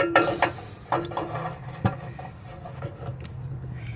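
A long metal tool scraping, squeaking and knocking against the riding mower's underside as the fuel spigot is levered up into a new fuel tank bushing. Two scraping squeals come in the first second and a half, then a sharp knock about two seconds in.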